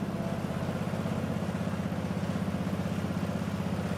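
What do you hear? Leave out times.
Briggs & Stratton 16 HP cast-iron, ball-bearing L-head engine, just overhauled, running steadily on its test run.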